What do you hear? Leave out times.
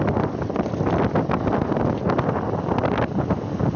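Wind buffeting the microphone on a moving Bajaj Platina motorcycle, with its single-cylinder engine running underneath at steady riding speed.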